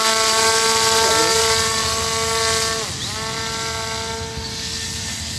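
Brushless electric motor (2212, 1000 kV) spinning a 10x4 propeller at high throttle on a hand-launched foam RC plane: a steady whine that grows fainter as the plane flies away. About two and a half seconds in, the pitch drops briefly and then picks up again.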